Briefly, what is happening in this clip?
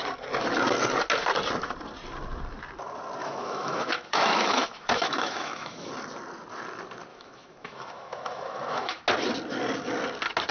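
Skateboard wheels rolling over rough asphalt in several passes, each broken by sharp clacks of the board striking the pavement and concrete ledge as tricks are popped and landed or bailed.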